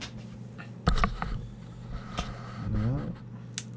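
Receiver audio from a Yaesu FT-991A played through a homemade external speaker cabinet and amplifier: a steady low hum and band noise. Loud knocks with a low thud come about a second in as the cabinet is handled, followed by a few lighter clicks and a short rising pitched sound about three seconds in.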